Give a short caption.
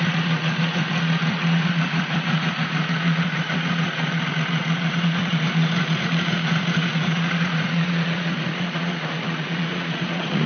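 BMW S1000RR inline-four engine idling steadily in neutral. The idle is rough, which the owner suspects comes from bad oxygen sensors in the warranty replacement exhaust.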